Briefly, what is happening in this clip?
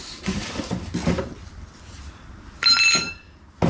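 Bike rack parts being handled and unpacked from a cardboard box: scattered knocks and rustling.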